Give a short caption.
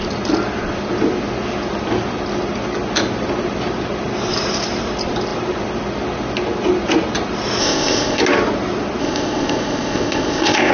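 A screwdriver and small screws clicking and clinking against the metal hook assembly of a Cowboy CB3200 leather sewing machine as the retaining screws are driven back in. Sparse light clicks with a few sharper clinks.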